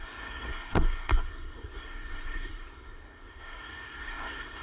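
Rustling and rubbing of a body-worn camera and clothing as its wearer moves, with a sharp click or knock about a second in and a smaller one just after.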